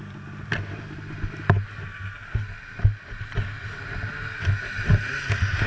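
Snowmobile engine idling with a steady low hum, with irregular sharp knocks and bumps over it.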